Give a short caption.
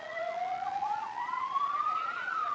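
Emergency-vehicle sirens from rescue ambulances.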